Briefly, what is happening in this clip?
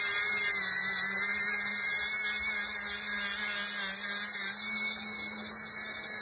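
Small rotary disc sander running at high speed with a steady whine and hiss as it sands rust off a curved metal casting from a 1979 Powermatic drill press.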